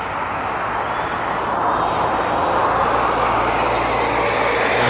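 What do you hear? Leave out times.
Electric SKYRC SR5 1/4-scale RC motorcycle running flat out on a top-speed run on a 3S battery.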